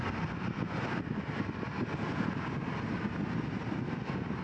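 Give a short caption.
Jet engines of a Boeing 737 airliner running at taxi power: a steady whine and rush that holds even throughout.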